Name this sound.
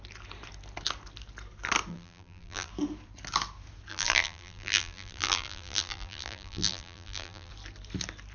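dog eating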